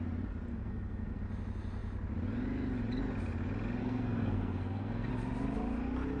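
Yamaha Ténéré 700's parallel-twin engine under way on the road. Its pitch rises and falls a few times about halfway through, then climbs steadily near the end. It is a new engine being run in, kept under about 6,000 rpm.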